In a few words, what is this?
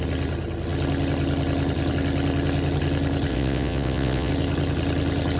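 car engine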